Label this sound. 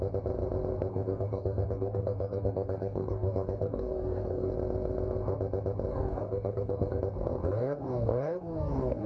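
race car engine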